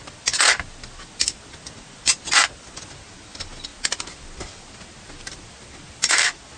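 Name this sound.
side cutters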